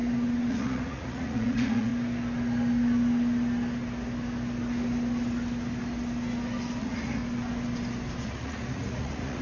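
Large grocery store's room tone: a steady low electrical hum from refrigeration and ventilation over a faint, even background wash, with a light click about one and a half seconds in.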